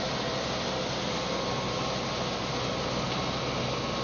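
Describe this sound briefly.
Areksan 6 m³ truck-mounted vacuum street sweeper running: a loud, steady drone of its suction fan and engine, with the side gutter brush turning on wet pavement.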